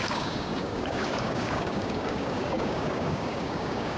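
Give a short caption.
River water rushing and splashing around an open canoe, with wind on the microphone.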